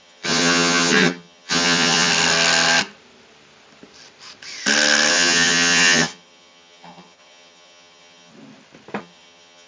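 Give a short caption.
Cordless power driver driving long wood screws into solid wood, run in bursts: a string of short trigger pulses.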